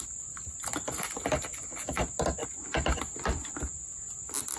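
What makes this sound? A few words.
wiring connectors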